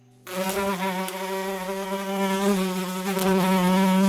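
Housefly buzzing: a steady, slightly wavering buzz that starts about half a second in and grows gradually louder as the fly comes near.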